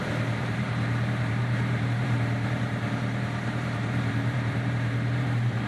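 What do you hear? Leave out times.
Crawler down-the-hole drill rig running steadily while its boom and drill mast are raised.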